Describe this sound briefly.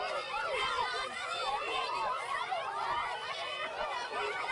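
A crowd of children shouting and chattering all at once as they run off together, many voices overlapping.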